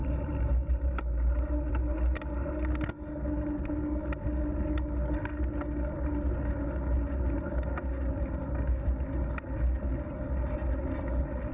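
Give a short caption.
Wind buffeting the microphone of a camera mounted on a moving road bicycle, a loud steady rumble, with tyre noise and a steady hum from the bike rolling on pavement.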